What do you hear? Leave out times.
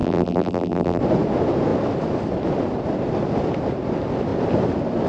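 Wind buffeting the microphone: a loud, steady, rumbling wind noise with no pitch to it.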